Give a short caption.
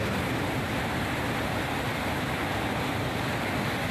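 E5-series Hayabusa Shinkansen coupled to an E6-series Komachi passing through the station at high speed without stopping.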